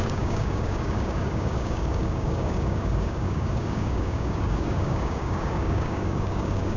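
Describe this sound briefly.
Car being driven on a city road: a steady engine drone with road and tyre noise.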